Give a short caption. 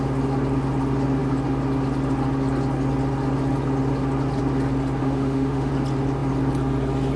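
Aquarium running: a steady hum from the tank's pump equipment under a constant bubbling and trickling of water from the bubbler.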